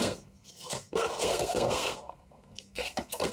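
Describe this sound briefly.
Cardboard packaging being handled: irregular rustling, scraping and tearing as a cardboard sleeve is cut open and a boxed headset is pulled out of its shipping carton.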